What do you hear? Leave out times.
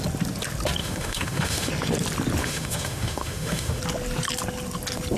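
Eating sounds: crunching and chewing of crispy breadcrumb-coated mushroom fry eaten by hand from a banana leaf, heard as scattered short crisp clicks and snaps.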